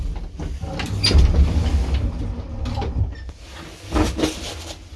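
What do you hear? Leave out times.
1965 Fiam traction elevator in operation.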